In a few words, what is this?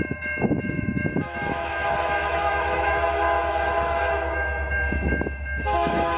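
train horn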